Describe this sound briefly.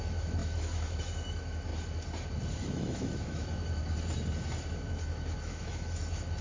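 Freight train boxcars rolling past at close range: a steady low rumble of steel wheels on rail with a clickety-clack over the rail joints, and a steady high-pitched wheel squeal running underneath.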